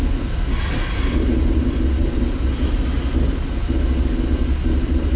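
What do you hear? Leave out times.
Inside a Metrolink commuter train coach in motion: a steady rumble of wheels on rail.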